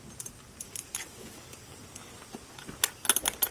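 Metal snaps and rings of a buggy horse's leather harness clinking as the reins are clipped together and run through: light scattered clicks, then a quick run of sharp jingles about three seconds in.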